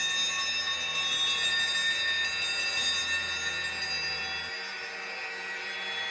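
Loud, sustained bell-like ringing tones, several high pitches sounding together, over a low hum that cuts off suddenly about three-quarters of the way through.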